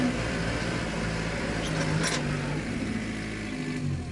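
Kubota compact tractor's diesel engine running while the tractor is driven, its pitch shifting slightly a couple of times.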